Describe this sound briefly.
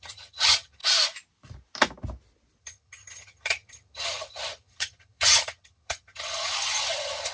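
Cordless drill running in short bursts, mixed with small clicks and knocks.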